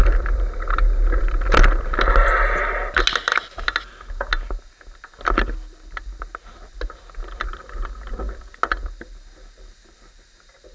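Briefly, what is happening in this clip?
Bicycle riding over a bumpy leaf-covered dirt trail, picked up by a bike-mounted action camera: a loud, steady rush of wind and vibration with many rattling knocks from the bumps.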